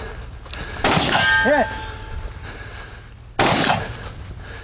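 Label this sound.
shotgun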